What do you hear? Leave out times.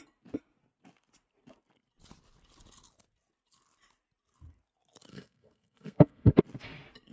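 Chicken feet being chewed close to the microphone: scattered small crunches and sharp single cracks.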